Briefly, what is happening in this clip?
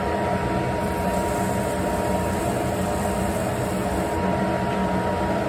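Ridgid oscillating spindle/belt sander running steadily in belt mode, its motor whine holding one pitch.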